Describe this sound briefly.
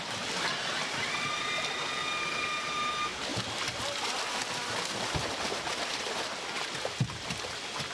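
Water rushing and splashing in salmon-farm tanks, with water pouring in from pipes in a steady, loud hiss.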